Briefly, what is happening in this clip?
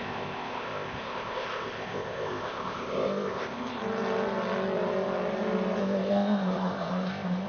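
Four-cylinder Super Stock dirt-track race cars running around the oval, their engines rising and falling in pitch.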